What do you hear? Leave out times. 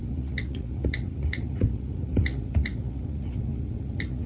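iPad 2 on-screen keyboard click sounds as keys are tapped, each tick with a soft fingertip tap on the glass.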